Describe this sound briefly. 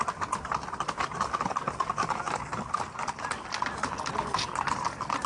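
Racehorses' hooves clip-clopping at a walk on brick paving: a continuous run of irregular sharp clicks.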